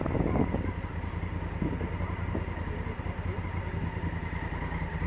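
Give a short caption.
Honda Africa Twin CRF1000L's parallel-twin engine running at low city speed.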